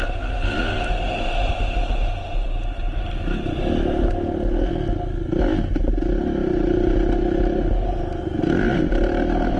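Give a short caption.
Kawasaki KX450F motocross bike's single-cylinder four-stroke engine, heard up close from on board. It revs up and backs off again and again through the corners and straights.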